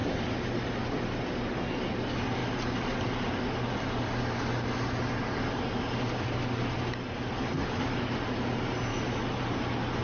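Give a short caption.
Steady low mechanical hum under a constant even noise.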